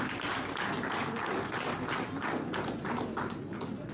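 Audience applauding: many hands clapping at once, thinning out and dying away near the end.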